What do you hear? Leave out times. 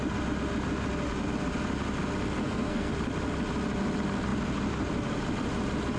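Cat D3 bulldozer's diesel engine running under load, heard from the operator's seat as the blade pushes downed pine logs and brush.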